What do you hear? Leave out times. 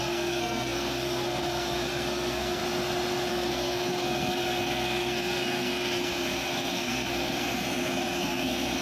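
JCB backhoe loader's diesel engine revving up and running at high, steady revs as the front bucket pushes soil.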